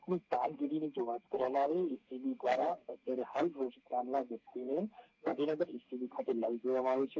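Continuous narration by a voice heard over a phone line, thin and cut off in the highs, over a faint steady high tone.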